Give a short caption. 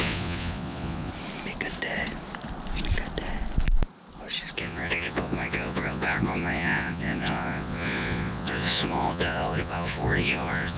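Close handling noise of a GoPro camera being strapped into place: rustling, scraping and small clicks against the microphone.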